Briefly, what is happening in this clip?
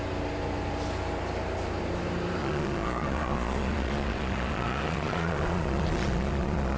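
Steady low mechanical hum of workshop room tone.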